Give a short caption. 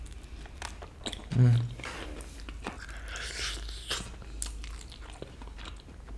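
Close-miked eating of a chicken wing: biting, chewing and lip-smacking, with many small sharp clicks as meat is pulled off the bone.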